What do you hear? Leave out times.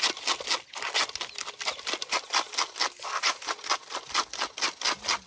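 Metal spoon rubbing passion fruit pulp and sugar against a cloth-lined strainer: a fast, even run of wet scraping strokes, pressing the juice out of the seeds.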